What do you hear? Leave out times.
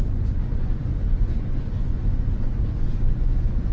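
A steady low mechanical rumble with a few faint clicks scattered through it.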